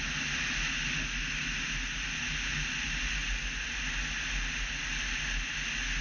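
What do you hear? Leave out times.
Steady rush of air over an externally mounted camera on a gliding Evektor EV-97 Eurostar with its engine stopped and propeller still: a low rumble and a hiss, with no engine sound.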